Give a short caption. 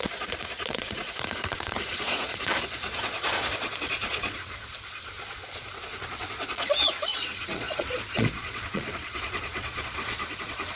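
German Shepherds panting close to the microphone, with scattered short clicks and knocks.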